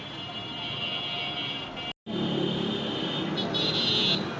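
City street traffic: motorbikes and battery-powered rickshaws running along the road. The sound cuts out completely for a moment about two seconds in.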